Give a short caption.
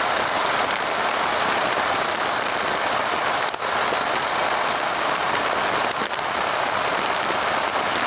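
Steady rush of wind over the microphone in the open cockpit of a Stearman biplane in flight, blended with the drone of its radial engine.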